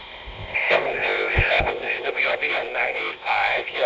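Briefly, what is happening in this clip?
A man's voice coming back over a GMRS repeater through a handheld radio's small speaker. It sounds thin and narrow, with a steady hiss of static under it, in two stretches of talk with a pause between them.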